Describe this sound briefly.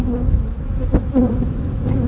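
Many honey bees buzzing around opened hives in a steady hum.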